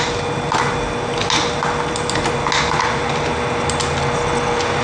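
Computer keyboard keys and mouse buttons being pressed: about ten scattered, irregular clicks, a few in quick pairs. A steady faint hum with a thin tone runs underneath.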